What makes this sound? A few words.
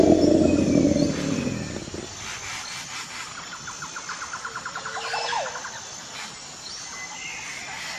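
birds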